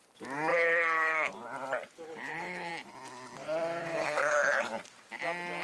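A mixed flock of goats and sheep bleating: about five calls in quick succession from about half a second in, some overlapping, each with a wavering pitch.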